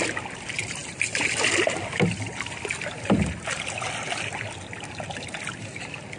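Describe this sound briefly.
Wooden paddles stroking a small wooden outrigger boat through calm water.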